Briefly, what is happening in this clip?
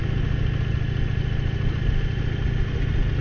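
Indian Challenger's V-twin engine running steadily as the motorcycle cruises along a dirt track, its engine note holding nearly even throughout.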